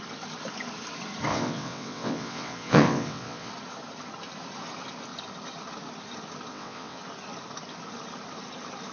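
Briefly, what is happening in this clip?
Steady running, trickling water in a silver perch tank, with scattered small splashes and pops as the fish take floating pellets at the surface.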